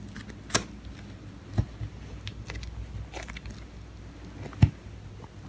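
Adhesive leather-look patch strips being pressed and smoothed onto a sofa armrest by hand: faint handling rustle with three sharp clicks or crackles, about a half, one and a half and four and a half seconds in.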